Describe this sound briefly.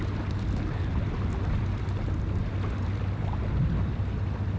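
Steady low drone of boat engines, with wind noise on the microphone over it.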